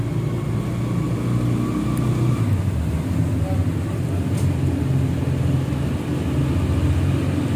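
Steady low engine-like rumble with a hum that shifts a little in pitch now and then, and one short tick about halfway through.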